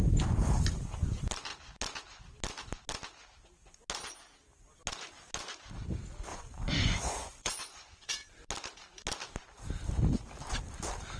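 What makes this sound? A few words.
pistol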